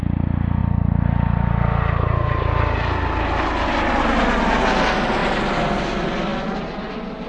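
A propeller airplane flying past: its engine drone swells in, drops in pitch as it passes, then fades away near the end.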